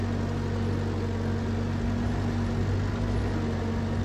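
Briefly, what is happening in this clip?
Ford 9N tractor's four-cylinder flathead engine running at a steady, even speed as it drives along.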